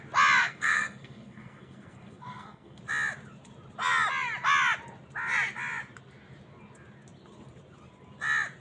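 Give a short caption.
A flock of house crows cawing.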